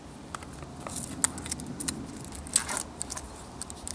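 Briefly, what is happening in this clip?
Handling of a leather knife-sheath pouch as it is opened and small items are taken out: scattered light clicks, taps and rustles.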